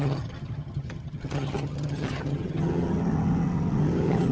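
Polaris RZR 1000 side-by-side's engine running at low speed over rough ground, with knocks and rattles from the cab. About two and a half seconds in it gets suddenly louder and revs, its pitch climbing and wavering.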